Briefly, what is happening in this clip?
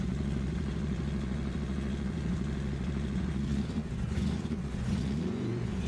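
Harley-Davidson FXR's 100-cubic-inch S&S V-twin running at a steady idle on a cold start.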